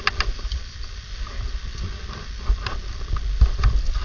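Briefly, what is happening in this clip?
Low, gusting rumble on a GoPro's microphone.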